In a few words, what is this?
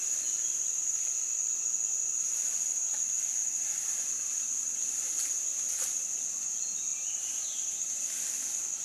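insect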